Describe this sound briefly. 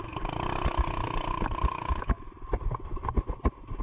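Mini bike's small single-cylinder engine running hard while riding off-road, its pitch rising and falling with the throttle over a constant rattle.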